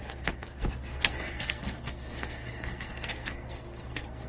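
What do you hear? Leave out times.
Plastic Blu-ray cases and their paper cover inserts being handled: a run of clicks, taps and rustling.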